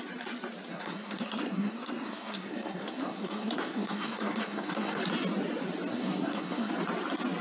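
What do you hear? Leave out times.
Stylus tapping on a tablet screen during handwriting.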